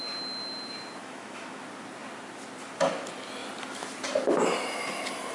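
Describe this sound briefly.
A spice jar and a metal spoon handled and set down on a wooden tabletop.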